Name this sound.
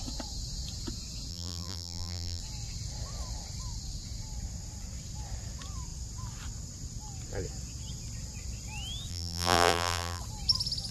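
cast net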